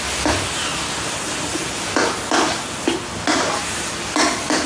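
Metal spatula stirring food in a non-stick wok, striking the pan with about eight sharp clinks at uneven intervals, most of them in the second half.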